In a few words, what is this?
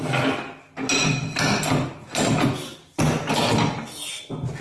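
metal parts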